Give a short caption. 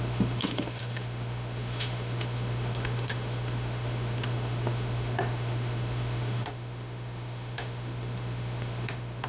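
Irregular small metallic clicks and ticks of a hook pick working the pins inside a Medeco Biaxial lock cylinder, over a steady low hum.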